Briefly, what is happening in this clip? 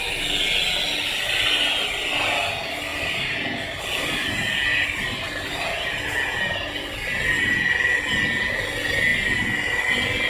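Handheld electric rotary polisher running with a steady whine as its pad buffs a car's painted door panel.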